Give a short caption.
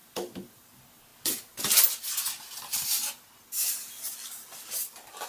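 Polystyrene foam packaging being handled: the foam lid pulled off the lower tray and set aside, a run of short, irregular scraping and rubbing noises.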